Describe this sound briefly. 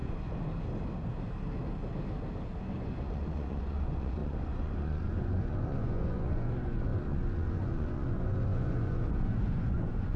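Honda Cub 125 cc single-cylinder motorcycle engine and exhaust while riding.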